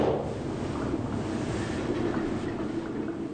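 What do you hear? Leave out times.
Lift car in motion.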